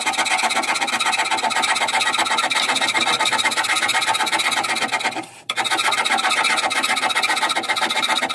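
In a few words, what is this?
metal scraper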